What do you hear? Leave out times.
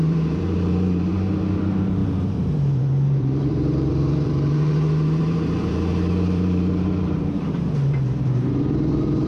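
Semi-truck diesel engine pulling a loaded flatbed trailer, accelerating through the gears.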